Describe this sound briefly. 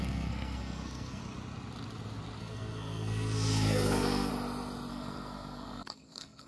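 A motorcycle rides past.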